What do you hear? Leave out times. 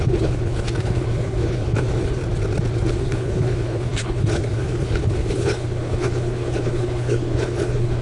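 A fountain pen's #6 Jowo steel nib, medium grind, writing on Clairefontaine 90 gsm paper: faint scratching of the nib across the paper, with a few small ticks as the nib lifts and touches down.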